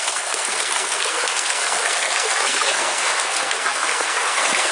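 Shallow forest creek flowing steadily over gravel and stones.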